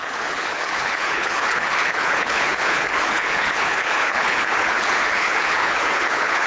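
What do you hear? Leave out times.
Audience applauding.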